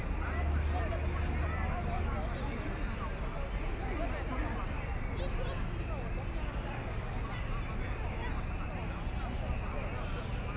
Birdsong, Voice conversations between elderly, Many tourists and residents to enter the park, Binaural recording, Zoom H6+ Soundman OKM II